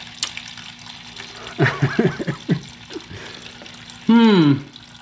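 Water pouring steadily out of the underside of a 1978 Honda CB550 engine and splashing into a plastic drain pan: clean water where the oil should be, the sign of water inside the seized engine. A man's voice makes short sounds about one and a half seconds in, and a louder exclamation falling in pitch near the end.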